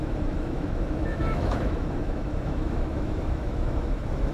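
Motorcycle riding at a steady speed: wind rushing over the rider's microphone over the engine's steady drone.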